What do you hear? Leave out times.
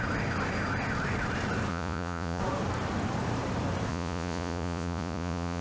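City street ambience: a steady wash of traffic and street noise.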